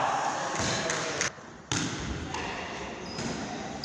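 A reverberant sports hall between volleyball rallies. Players' voices and shouts die away into a low murmur, the sound cuts out for about half a second, and then a sudden high steady whistle starts near the end, the referee's signal to serve.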